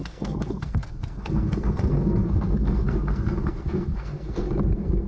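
Paintball markers firing, a quick run of sharp pops several times a second, over a loud low rumble of wind and handling noise on a body-worn camera as the player moves.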